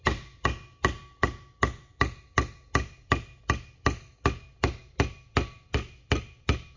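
Ball-peen hammer tapping a steel punch in a steady rhythm of light blows, about two and a half a second, driving the oil seal down into a 1989 Suburban's brake-rotor hub, with a faint metallic ring between blows. The blows are seating the seal fully in its bore.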